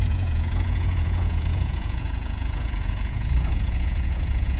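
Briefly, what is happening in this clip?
Diesel engines of ACE Hydra 14XW mobile cranes running steadily with a deep, low rumble during a lift.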